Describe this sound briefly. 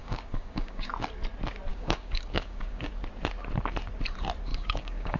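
Close-miked biting and chewing of a frozen chocolate-coated cake with a cream and berry filling: a dense run of small crisp crackles and crunches as the chocolate shell breaks.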